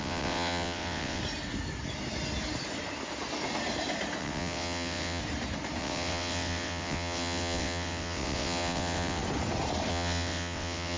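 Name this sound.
train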